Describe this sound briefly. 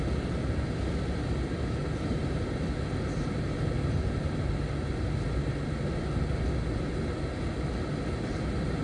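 Steady, continuous rumble of a moving vehicle, with most of the noise low down and no breaks or changes.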